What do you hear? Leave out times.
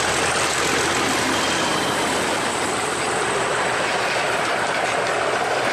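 Diesel locomotive hauling a train of coaches, its engine working under power and growing steadily louder as it approaches.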